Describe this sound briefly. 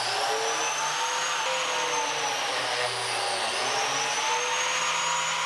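DeWalt biscuit joiner running with a high motor whine, its pitch sagging several times as the spinning blade is plunged into the edge of an ash butcher block countertop to cut biscuit slots.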